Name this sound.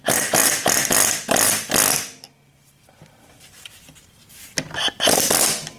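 air hammer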